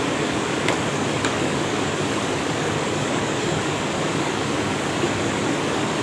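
Steady rushing noise, with two light metallic clicks about a second and a half and one and a half seconds in as the folding steel pot-support arms of a portable gas camp stove are swung into place.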